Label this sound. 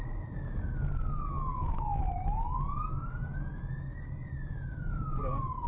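police siren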